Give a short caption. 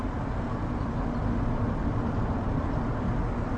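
City traffic and road noise from a moving car: a steady rush of tyres and engines.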